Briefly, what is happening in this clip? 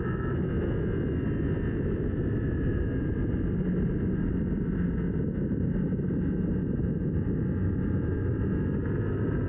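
2022 Yamaha R7's 689 cc parallel-twin engine running hard on track.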